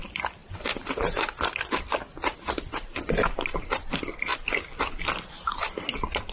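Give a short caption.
Close-miked chewing of fruit-filled mochi rice cakes.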